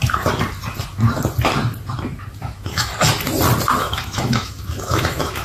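A dog lying on its back gnawing a rubber chew toy: irregular wet chewing clicks and small mouth and nose noises.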